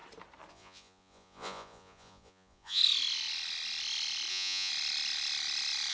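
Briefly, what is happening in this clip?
Caracal kitten giving two long, high-pitched cries.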